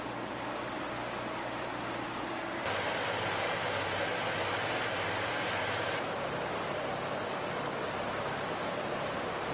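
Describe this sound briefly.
Rescue lifeboats under way at speed: steady engine drone mixed with rushing water and wind.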